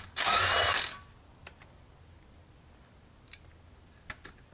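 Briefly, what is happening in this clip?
A 19.2-volt cordless drill spinning a socket to back out the bolts of the clutch-brake access plate on a truck's bell housing.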